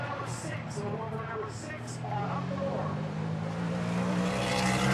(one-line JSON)
{"title": "Madison International Speedway - ARCA Midwest Tour Qualifying", "date": "2022-05-01 12:45:00", "description": "Qualifying for the Joe Shear Classic ARCA Midwest Tour Super Late Model Race at Madison International Speedway. The cars qualify one at a time each getting two laps to set a time.", "latitude": "42.91", "longitude": "-89.33", "altitude": "286", "timezone": "America/Chicago"}